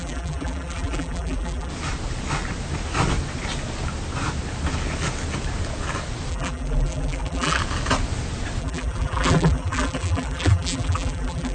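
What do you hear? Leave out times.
Cats' paws and claws scratching and batting at a fabric cat tunnel: scattered short rustles and scrapes over a low steady hum.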